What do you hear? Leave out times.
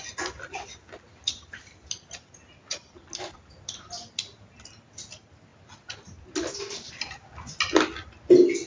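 Close-up eating sounds.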